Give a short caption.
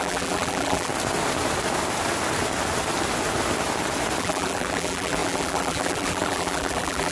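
Heavy rain shower falling steadily, a dense even hiss of drops.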